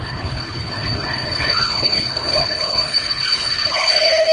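Railway passenger coaches rolling past with their wheels squealing: a steady high-pitched squeal throughout, with a lower squeal building near the end as the sound grows louder.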